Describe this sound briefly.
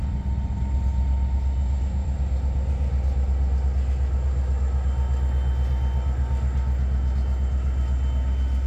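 Two EMD SD70ACe diesel-electric locomotives, pushing at the rear of a loaded coal train, pass slowly with their 16-cylinder two-stroke diesel engines making a steady low rumble and a faint whine above it.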